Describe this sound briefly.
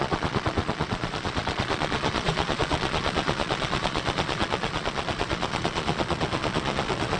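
Kaman K-MAX K-1200 helicopter's intermeshing rotors chopping loudly as a very rapid, machine-gun-like blade slap, over its Honeywell T53 turboshaft.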